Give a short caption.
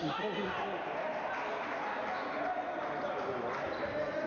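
Basketball game sound in a large sports hall: a ball being dribbled on the court amid continuous overlapping voices of players and spectators calling out, with the reverberation of the hall.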